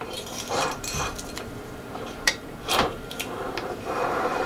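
Handling noise as an inspection camera on its cable is worked inside an aluminium SCBA air tank: soft scraping and rubbing with a few light clicks, the sharpest about two and a half and three seconds in.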